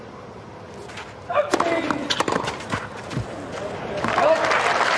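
Tennis ball struck by rackets in a clay-court rally: a few sharp hits about a second apart, starting about one and a half seconds in. The crowd noise fades out at the start and swells again near the end.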